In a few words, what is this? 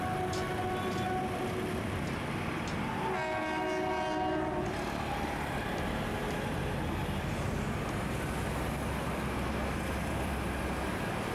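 train horn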